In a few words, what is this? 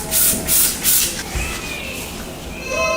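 spray bottle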